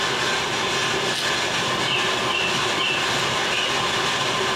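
Bideli 2 kg propane drum roaster running mid-roast: a loud, steady rush and rattle from its drum, fan and gas burner. There is one sharp click about one and a half seconds in, and a few faint high chirps in the middle.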